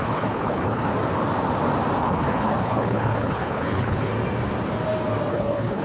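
Steady city street traffic noise: an even rumble of vehicles on the avenue, with a low engine hum that comes and goes.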